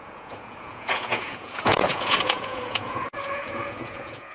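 Highway car collision recorded by a dashcam inside a following car: over steady road noise, a series of bangs and crunching clatter starts about a second in and is loudest near two seconds, followed by a steady whine for about a second.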